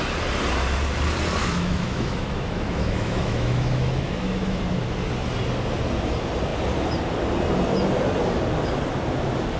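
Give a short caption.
City street traffic: a steady rumble of passing cars.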